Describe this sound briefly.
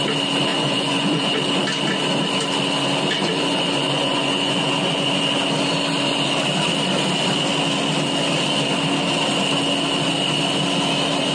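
An electric-motor-driven peeling machine running steadily while fibrous husk material is fed into it: a constant hum with a high whine over a dense rushing noise.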